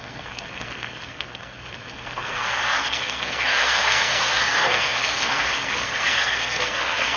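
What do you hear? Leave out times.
Meat and tomatoes sizzling and bubbling in a stainless steel pan.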